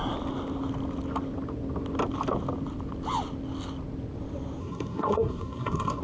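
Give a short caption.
Baitcasting reel being cranked steadily to bring in a hooked striped bass, over a steady low hum. There are scattered short knocks and clicks.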